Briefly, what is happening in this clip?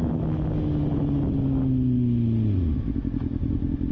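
2009 Kawasaki ZX-6R inline-four engine heard from the rider's seat on a road ride.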